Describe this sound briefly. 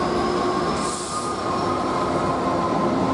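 A Class 66 diesel locomotive passes, hauling a long freight of loaded steel coil wagons.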